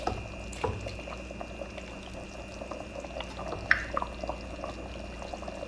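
Wooden ladle dipping into thin gravy in a metal pot and the gravy being poured off it, with small liquid splashes and light knocks of the ladle against the pot; a sharper knock about 4 s in.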